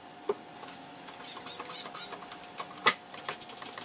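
A small bird chirps four times in quick succession, with sharp clicks and knocks scattered through, the loudest about three seconds in, over a faint steady hum.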